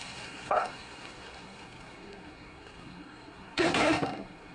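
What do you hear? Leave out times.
Cooked dal poured into a hot kadai of fried onions, tomatoes and chillies, with a low sizzle throughout.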